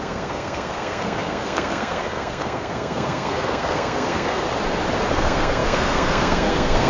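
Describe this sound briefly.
Ocean surf breaking on the shore.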